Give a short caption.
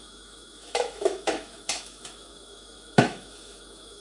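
Kitchen containers and utensils being handled and set down on a countertop.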